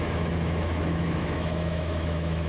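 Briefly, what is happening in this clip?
Large sawmill band saw running with a loud, steady low hum and a regular pulsing under it, as its blade rips lengthwise through a big log on the carriage.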